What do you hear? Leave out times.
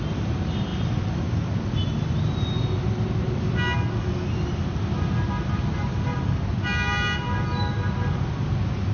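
Dense stop-and-go traffic of motorcycles and cars, a steady engine rumble.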